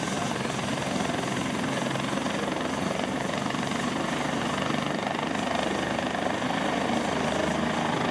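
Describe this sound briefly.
Single-engine turbine helicopter running on the ground with its rotor turning.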